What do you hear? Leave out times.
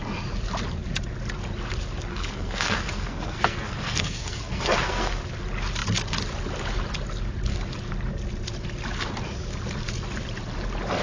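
Small fishing boat's engine running steadily under wind noise on the microphone, with irregular sloshing and rustling bursts.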